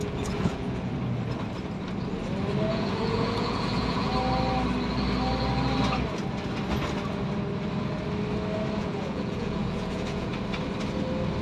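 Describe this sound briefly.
Scania OmniCity bus running under way, heard from inside the saloon: the ZF automatic gearbox whines over the engine noise.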